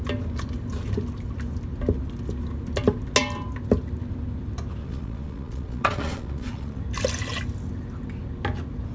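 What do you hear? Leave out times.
Kitchen handling of an Instant Pot over a steady low hum: water poured into the inner pot.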